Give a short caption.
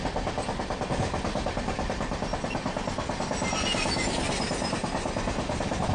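Indian Railways passenger train running at speed, heard from the open door of a moving coach: a continuous rumble with a fast, steady rattle of wheels on the track.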